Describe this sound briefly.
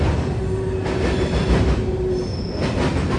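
Freight cars of a CSX manifest train rolling past: wheels clacking over rail joints.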